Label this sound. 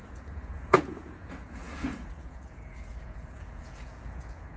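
pruning shears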